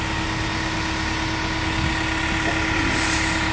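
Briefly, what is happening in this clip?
Steady mechanical drone, like an idling engine, with a constant hum. Three short hisses break in.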